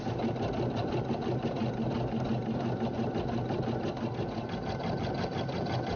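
Brother Innov-is NV870 computerised embroidery machine running, its needle stitching a design into a hooped t-shirt in a rapid, even run of stitches.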